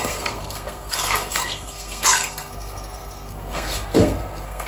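Whole milk poured from a metal measuring cup into a pot of water, a faint splashing trickle. A short click a little past two seconds in and a sharper knock about four seconds in.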